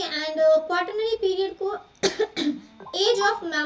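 A woman talking, with one loud cough about halfway through.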